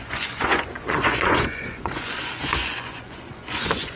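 A sheet of printer paper rustling and crinkling as it is picked up and handled, in several short irregular bursts.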